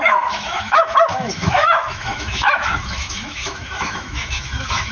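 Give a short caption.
Mini dachshund puppies feeding at a bowl.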